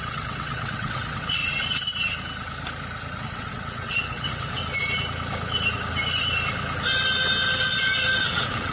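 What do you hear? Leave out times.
Small narrow-gauge diesel locomotive running slowly and drawing nearer, its engine growing steadily louder.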